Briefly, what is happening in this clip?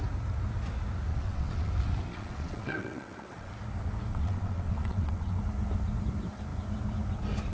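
Union Pacific diesel freight locomotives working under power to get a mixed freight moving from a stand, a steady deep engine rumble.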